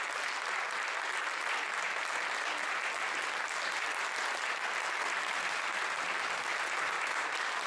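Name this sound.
applause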